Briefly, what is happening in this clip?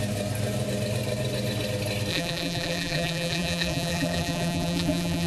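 1972 Chevrolet pickup's engine idling steadily.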